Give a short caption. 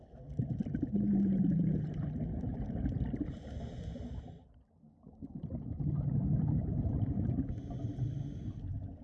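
A scuba diver breathing through a regulator, heard underwater: short hisses of inhalation alternate with longer low rumbling gurgles of exhaled bubbles.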